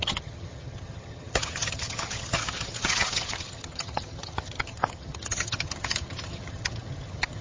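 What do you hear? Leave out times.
A car tyre rolling slowly over objects and crushing them, in several short cuts.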